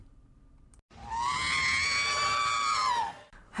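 A single long, high-pitched scream-like cry starting about a second in, held steady for over two seconds and dipping in pitch as it ends.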